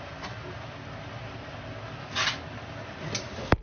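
Handling noise from a phone being moved: a short rustle about halfway through and a few sharp knocks near the end, over a steady low room hum.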